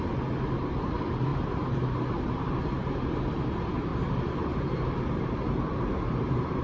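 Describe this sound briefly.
Inside a carriage of an MTR West Rail Line train running at speed through a tunnel: a loud, steady running noise from wheels, rails and motors, with a constant low hum.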